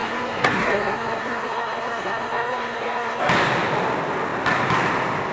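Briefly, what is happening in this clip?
Two basketballs dribbled on a hardwood gym floor.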